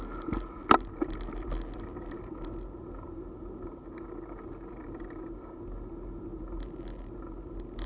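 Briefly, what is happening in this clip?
Ride noise of a two-wheeler rolling along a paved cycle path, picked up by a camera mounted on it: a steady hum and road rumble.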